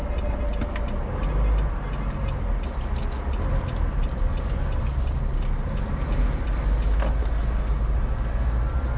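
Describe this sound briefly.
Car driving at a steady pace: continuous low road and engine rumble, with occasional faint ticks.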